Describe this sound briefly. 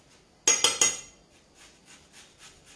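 Lemon being zested on a rasp grater.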